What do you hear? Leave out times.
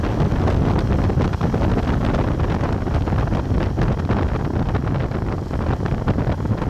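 Wind buffeting the microphone on a moving motorcycle, loud and steady, with the Moto Guzzi Bellagio's V-twin engine running underneath at a steady road speed.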